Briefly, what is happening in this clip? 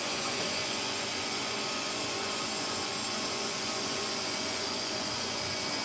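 Pilous ARG 250 metal-cutting bandsaw running steadily, its motor and blade drive giving a continuous hum.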